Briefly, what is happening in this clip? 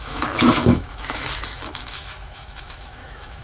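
Fingers working a knotted two-strand gold-tone chain necklace loose: quiet rustling and small clicks of the fine chain and handling.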